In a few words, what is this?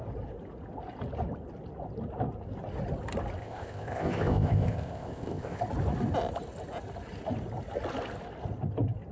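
hull slap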